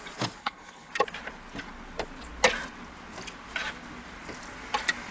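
A ladle knocking and clinking against a frying pan and a blender jug as cooked pumpkin cubes are spooned from one into the other: a handful of irregular knocks, the loudest about two and a half seconds in.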